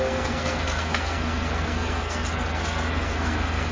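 Steady low electrical hum with hiss. A held tone fades out in the first second, and there are a few faint keyboard clicks.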